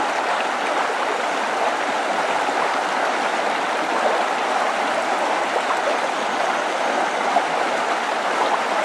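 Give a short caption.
Steady, even rushing of running water, like a stream flowing over rocks, unbroken throughout.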